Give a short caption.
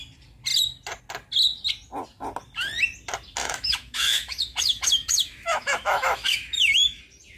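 Javan myna singing: a varied stream of rapid clicking, chattering, squawky and short whistled notes.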